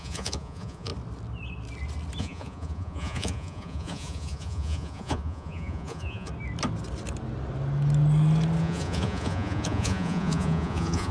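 Scattered clicks and taps of pliers working on fuel-line fittings and plastic clips in an engine bay. A low steady hum swells up about seven and a half seconds in and again near the end.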